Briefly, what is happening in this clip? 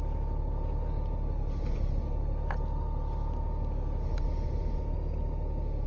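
Honda Gold Wing motorcycle engine running steadily at low speed with a low rumble.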